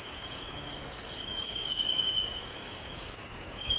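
Forest insects calling: a steady, fast-pulsing high trill, with a lower call coming in short spells of about a second, several times.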